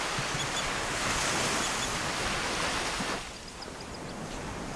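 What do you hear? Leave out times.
Ocean surf breaking on a sandy beach.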